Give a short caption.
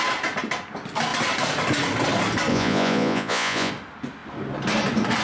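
Hand pallet jack hauling a loaded pallet across a truck trailer's wooden floor: its wheels rolling noisily in three long stretches, with short pauses between.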